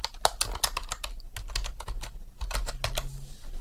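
Typing on a computer keyboard: a quick, irregular run of keystrokes as a couple of words are typed.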